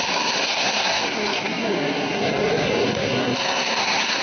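DeWalt cordless impact driver running in its rapid hammering rattle as it drives small screws into the rail's mounting block, locking the rail in place. It runs almost without pause, easing off briefly a little under two and a half seconds in, then picking up again.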